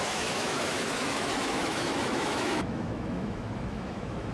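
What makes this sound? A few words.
jet engine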